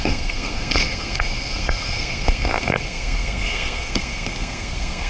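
Kayak paddling on calm water: water lapping and splashing against the plastic hull as the paddle dips, with a few sharp knocks about one and one and a half seconds in.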